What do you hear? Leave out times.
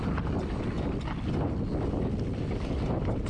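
Berria Mako full-suspension mountain bike descending a rocky dirt singletrack: tyres rolling over stones and the bike rattling and knocking over the rocks, under heavy wind noise on the microphone.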